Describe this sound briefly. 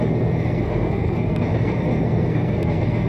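ZCU-20 diesel-electric locomotive engine running with a steady, even hum as the train rolls through the yard, with a few faint clicks.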